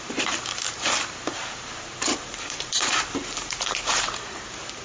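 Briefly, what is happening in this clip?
Butter slime with foam beads being stretched, swirled and pressed flat by hand, giving irregular soft crackles and little pops that come in clusters with quiet stretches between.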